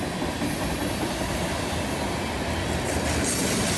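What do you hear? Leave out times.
Loaded freight tank cars and boxcars rolling past close by on a curve: a steady rumble and clatter of steel wheels on rail, with a faint high squeal from the wheels in the curve.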